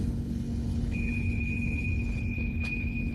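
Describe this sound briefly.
Metro train door-closing warning.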